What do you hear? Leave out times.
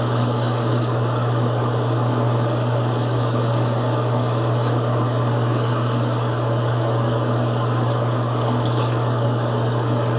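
A steady low electrical hum, with faint scratchy strokes of a straight razor shaving stubble in short spells over it.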